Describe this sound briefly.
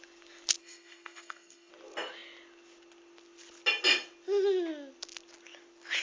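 A voice making short sounds.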